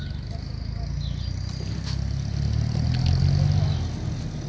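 Low rumble of a motor vehicle that grows louder about halfway through, dips briefly near the end, then builds again.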